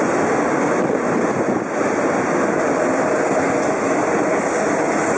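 Rio de Janeiro metro train running into an elevated station, a steady rolling rumble of wheels on rail with a faint whine in the middle and more hiss near the end.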